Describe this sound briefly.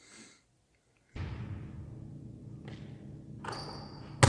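A rubber ball hitting the hard floor of a large gym hall.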